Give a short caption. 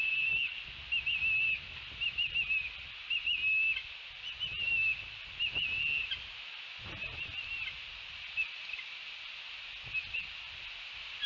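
Bald eagles calling.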